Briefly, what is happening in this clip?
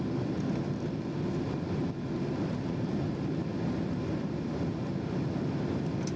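Steady cabin noise inside a Boeing 767-300 airliner in flight with its flaps extended: a low, even roar of engines and air rushing past the fuselage, with a faint steady tone above it.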